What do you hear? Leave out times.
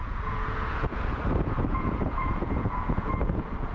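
Steady road and engine noise of a moving car, with faint short high tones coming and going over it.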